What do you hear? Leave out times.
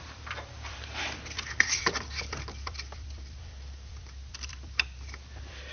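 Test leads and alligator clips being handled under a car's hood: scattered small clicks and rustling of wire.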